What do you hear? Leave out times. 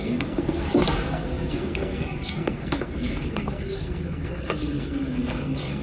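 iPad stylus tip tapping and dragging on the tablet's glass screen: light, irregular ticks over a faint steady room background.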